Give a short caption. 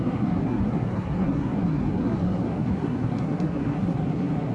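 Car driving at highway speed, heard from inside the cabin: a steady hum of tyres on the road mixed with engine noise.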